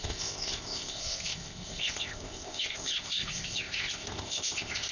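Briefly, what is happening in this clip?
Aviary budgerigars chirping and chattering, with wings flapping as birds flutter about.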